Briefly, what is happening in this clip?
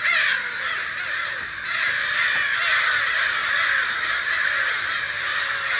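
A large flock of crows cawing, many calls overlapping without a break.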